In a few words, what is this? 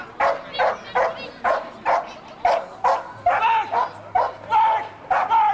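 dog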